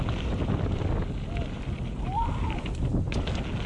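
Wind buffeting the camera microphone over the rumble of mountain bike tyres rolling fast down a dirt trail. A short, fainter "woo" shout rises and falls about two and a half seconds in.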